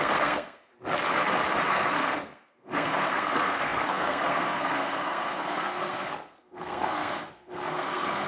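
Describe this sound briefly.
Countertop blender grinding chunks of fresh coconut meat into grated coconut. It is switched on and off in a run of short bursts.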